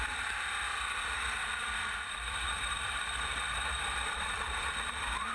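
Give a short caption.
Onboard sound of a wingless sprint car's V8 engine at race speed, its revs repeatedly rising and falling through the laps, over a heavy rumble of wind and vibration on the camera.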